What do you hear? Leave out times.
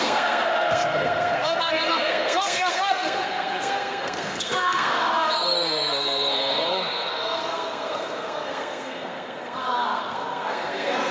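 Futsal ball being kicked and bouncing on a gym floor in a few sharp knocks, amid players' shouts that echo around the sports hall.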